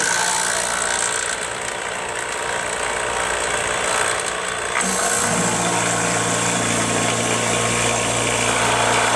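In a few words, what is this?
vacuum pump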